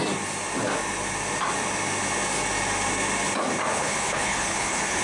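Steady hiss and hum of room noise, with a handful of short knocks and clicks scattered through it, the sharpest nearly three and a half seconds in.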